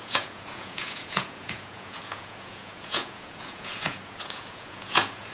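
Tarot cards being pulled from the deck and laid one at a time on a cloth-covered table: about five soft, brief card slaps and slides, quiet overall.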